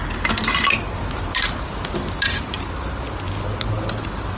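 Archery arrow being picked up and fitted to a fiberglass bow: a short rustle, then a few light clicks and taps as the shaft and nock knock against the bow and string.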